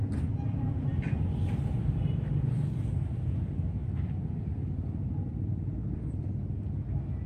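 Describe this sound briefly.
Steady low rumble of engine traffic in a town street, with a few faint clicks on top.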